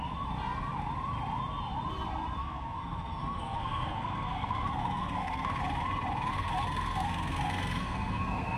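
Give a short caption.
Busy street traffic rumbling, with a couple of vehicle horns sounding.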